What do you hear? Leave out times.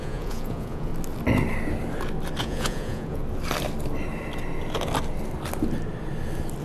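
Boning knife cutting and scraping through the dry, crusted outside of a 42-day dry-aged beef chuck, a series of short strokes as the chuck roll is worked free.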